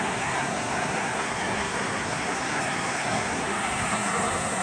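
Steady outdoor background noise: an even hiss with a faint, steady high-pitched whine above it.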